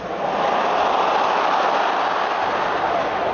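Football stadium crowd noise: the steady hum of a large crowd in the stands, which cuts in suddenly at the start.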